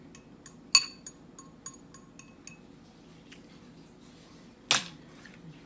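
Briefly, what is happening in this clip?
Metal fork clinking against a glass salad bowl, a handful of sharp clinks that ring briefly.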